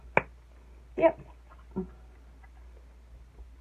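A single sharp click from a plastic pop-up sink stopper as it is pushed open by hand.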